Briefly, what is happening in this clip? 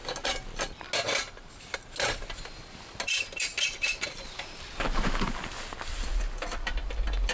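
Metal clinks and rattles, some with a short ring, as the chrome parts of a pressure kerosene lantern (hood, chimney, glass globe) are handled while it is readied for alcohol preheating.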